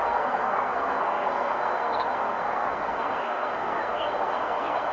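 Steady faint rushing of a GBRf Class 66 diesel locomotive approaching from far off, with a few brief bird chirps over it.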